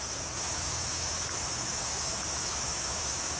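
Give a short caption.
A steady, high-pitched chorus of insects chirring over the rush of a shallow stream.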